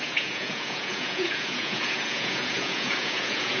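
Steady splashing and rushing of water in a glass goldfish tank.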